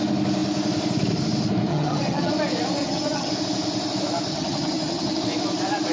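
Air compressor running steadily with a fast, even pulse, supplying air to a paint spray gun.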